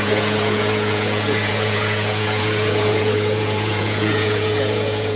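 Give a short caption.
Small electric radio-controlled model aircraft flying low, its motors and rotors making a steady whirring whine with a high-pitched edge.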